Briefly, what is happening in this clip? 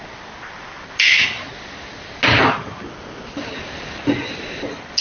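Dry-erase marker writing on a whiteboard.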